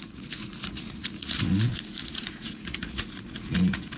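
Powdered coffee creamer shaken out of a torn foil-lined MRE pouch into a mug of coffee: a rapid run of light ticking and crinkling from the pouch and the pouring powder. Two short low hums from a person come about halfway through and near the end.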